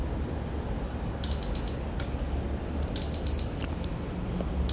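Handheld infrared thermometer taking temperature readings: a trigger click and a short high beep, three times about a second and a half apart, with another click after each of the first two beeps.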